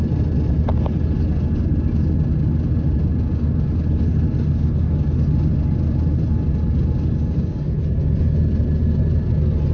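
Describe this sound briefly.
Steady low rumble of rail traffic heard from inside a passenger coach, as a container freight train passes on the next track.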